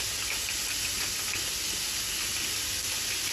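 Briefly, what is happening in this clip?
Ground turkey, onion and garlic sizzling in a stainless steel frying pan, a steady hiss with a few light clicks scattered through it.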